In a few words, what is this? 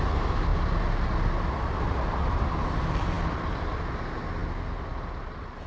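motorcycle engine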